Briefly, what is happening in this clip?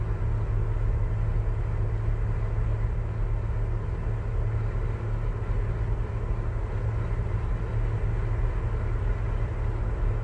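A 1967 Chevrolet pickup truck driving along, its engine and road noise making a steady low rumble inside the cab, with a brief swell in the rumble late on.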